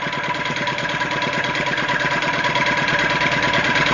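Scratch-built flame licker (vacuum) engine running smoothly, a fast, even mechanical beat that grows gradually louder.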